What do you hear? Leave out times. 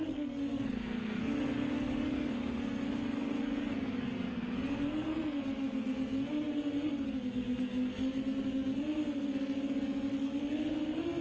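Brushless motors and propellers of a 6-inch FPV quadcopter (2407 1850KV motors on 6S) whining steadily over a hiss of prop wash and wind, heard from the onboard camera. The pitch wavers up and down with throttle.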